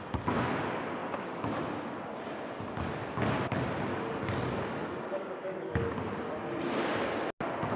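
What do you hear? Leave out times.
Basketballs bouncing on a wooden gym floor, repeated irregular thuds that echo around a large sports hall, with players' voices in the hall.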